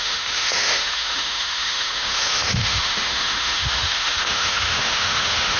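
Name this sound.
waterfall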